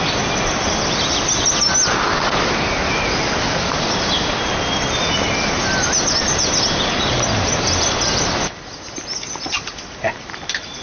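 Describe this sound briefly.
Steady outdoor background with scattered short bird calls.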